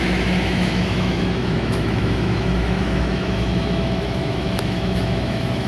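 Steady low machinery hum, unbroken throughout.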